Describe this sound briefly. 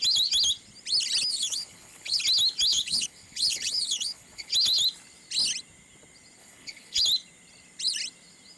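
Lesser whistling ducks calling.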